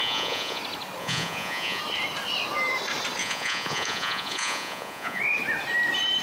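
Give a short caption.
Small birds singing and chirping, several short warbling phrases overlapping, over a faint outdoor background hiss.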